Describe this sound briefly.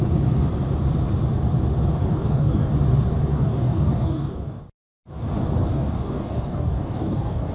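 Engine and road noise heard from inside a bus cruising on a highway.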